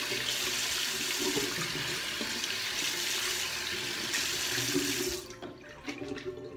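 Bathroom tap running into a basin, the stream splashing over hands and a fabric makeup-remover pad as it is rinsed. The tap shuts off about five seconds in, leaving a few faint drips and splashes.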